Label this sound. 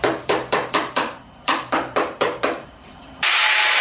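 angle grinder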